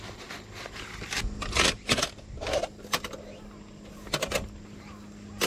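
A SOTO folding metal table being slid out of its fabric case with a rustle, then unfolded: a string of sharp clicks and clacks as the metal leaves swing open and lock into place.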